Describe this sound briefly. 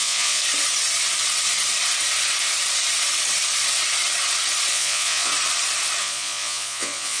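Ginger-garlic paste sizzling in hot oil with browned onions in a stainless steel pressure cooker, stirred with a metal spoon that clicks and scrapes against the pot.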